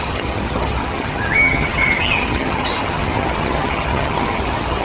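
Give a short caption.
Outdoor forest ambience: a steady high-pitched insect trill over an even hiss.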